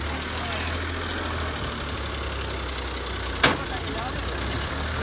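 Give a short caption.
Farmtrac Champion tractor's diesel engine running steadily under load as it hauls an empty trolley up out of a sand pit.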